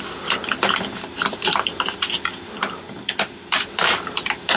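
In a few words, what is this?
cat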